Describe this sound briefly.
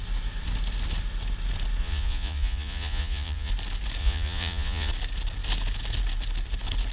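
Honda Africa Twin DCT's 1000cc parallel-twin engine running steadily at a cruise of about 65 km/h, mixed with a heavy rush of wind over the microphone.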